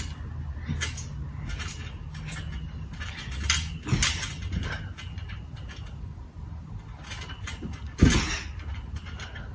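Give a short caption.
Trampoline springs creaking and the mat knocking as a person jumps and lands on it on hands and feet, in irregular knocks.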